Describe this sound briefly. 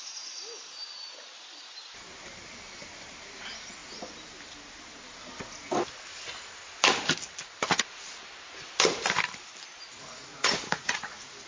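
Axe blows splitting firewood: sharp wooden chops and cracks as the blade bites into the logs and they split.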